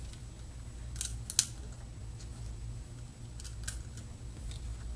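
A few small sharp plastic clicks as etched button caps are pressed onto an Insteon KeypadLinc V2 dimmer keypad, the loudest about a second in, over a low steady hum.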